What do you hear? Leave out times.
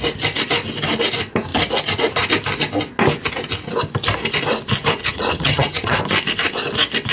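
Garlic and ginger being ground by scraping a metal utensil back and forth across an earthenware grinding dish: a quick, continuous run of gritty scraping strokes.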